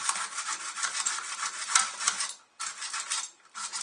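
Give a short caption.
Hacksaw blade in a handheld blade holder sawing with rapid short strokes through the wall of a PVC pipe glued inside an ABS fitting, cutting the pipe to the depth of the socket so it can be broken out.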